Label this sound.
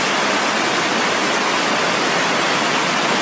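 rain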